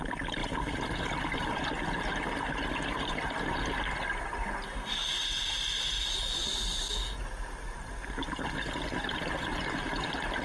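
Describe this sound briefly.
A diver breathing through a scuba regulator underwater.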